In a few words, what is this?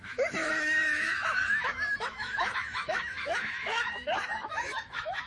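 laughter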